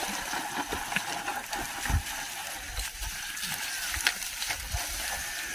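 A yoked pair of bullocks drawing a wooden plough through dry soil: a steady rushing scrape with a few soft low thumps.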